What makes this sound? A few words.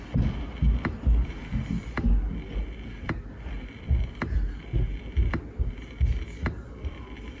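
thumps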